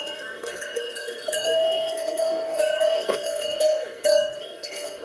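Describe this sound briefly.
Cowbells on cattle clanking irregularly as the animals move, a ringing metallic tone struck over and over.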